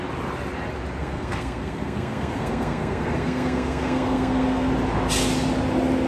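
A large vehicle's engine running with a steady low hum that grows gradually louder. A short hiss of released air comes about four and a half seconds in.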